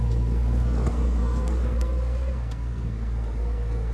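UAZ-452 van driving: a steady low engine and road rumble with a thin steady whine over it and a few light clicks.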